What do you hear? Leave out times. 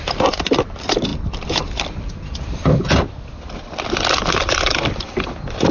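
Plastic bag rustling and crinkling with clicks and knocks of a plastic box as dead mackerel are pulled out by hand.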